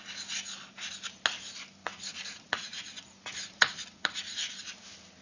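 Chalk writing on a chalkboard: a string of short, irregular scratches and taps as letters are written.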